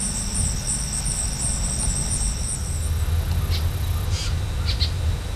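Midsummer marsh ambience: an insect trilling in a steady, fast-pulsed high rhythm that stops a little after halfway, followed by a few short high chirps, over a low steady rumble.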